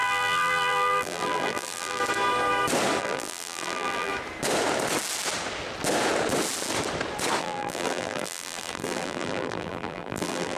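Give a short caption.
Fireworks going off in a string of irregular loud bangs.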